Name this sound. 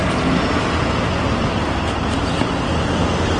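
bus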